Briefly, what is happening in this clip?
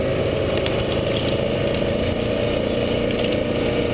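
2014 Yamaha Grizzly ATV's engine running steadily as it is ridden along a dirt trail, its pitch rising and falling gently with the throttle.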